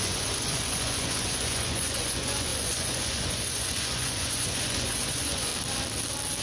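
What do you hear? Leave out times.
Electric arc welding on the steel tubing of a hay ring frame.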